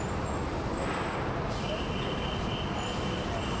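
Steady street traffic passing close by, cars and engines with tyre noise, and a high steady tone that comes in about halfway through and holds for about two seconds.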